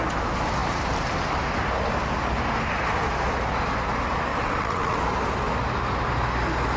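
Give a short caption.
Steady traffic noise from cars passing on a busy highway.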